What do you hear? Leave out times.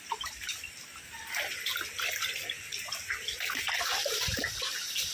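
Light rain hissing steadily, with water splashing and dripping as someone walks through flooded, muddy ground.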